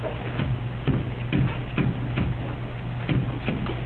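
Irregular light clicks and taps of a stylus on a writing screen as handwriting is put down, over a steady low hum.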